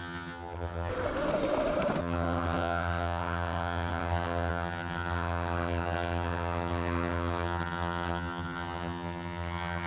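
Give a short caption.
Sur Ron X electric dirt bike riding down a loose rocky trail: tyres crunching and rattling over stones the whole way, with a faint whine from the electric drive that rises and falls.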